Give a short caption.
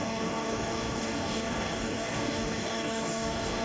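Hydraulic forging machine running with a steady hum of several held tones while it forms a red-hot flange blank into a ring.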